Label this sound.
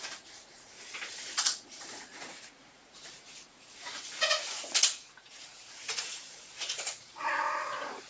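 cat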